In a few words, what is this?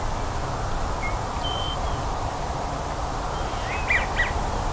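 birds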